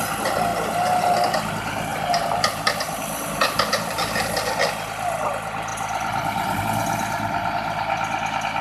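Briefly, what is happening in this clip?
Pickup truck engine running steadily, with a few light clicks and knocks.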